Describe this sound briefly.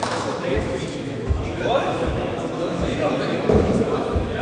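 Indistinct voices of several men talking in a large sports hall, with a couple of short knocks.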